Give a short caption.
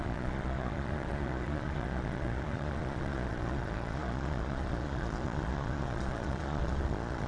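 Steady low rumble inside a bus cruising on a motorway: engine hum and tyre noise, unchanging throughout.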